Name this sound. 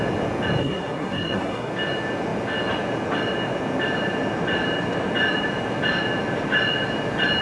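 train bell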